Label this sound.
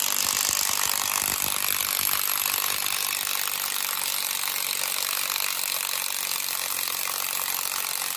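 impact wrench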